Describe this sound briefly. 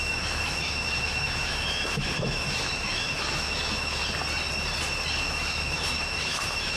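Insects trilling steadily at a high pitch.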